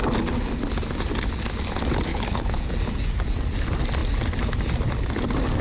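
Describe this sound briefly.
Mountain bike riding down a rough, rocky dirt trail: wind rumbles on the microphone while the tyres crunch over dirt and stones.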